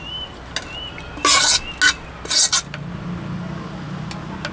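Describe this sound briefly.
A metal utensil stirring and scraping in a metal camping pot, mixing seasoning through cooked instant noodles, in irregular bursts of scraping and clinking with single knocks against the pot.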